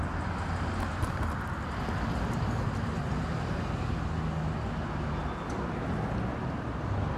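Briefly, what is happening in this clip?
EMD diesel locomotives, a GP15-1 leading a GP40-2, running light as they pull away into the distance. Their engines make a steady low rumble that gradually fades.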